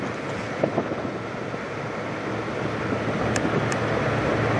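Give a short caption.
Semi truck's diesel engine idling close up: a steady, wavering rumble.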